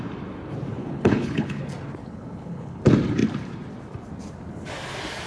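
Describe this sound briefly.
Five sharp bangs of riot-control weapons being fired, each with a short echo.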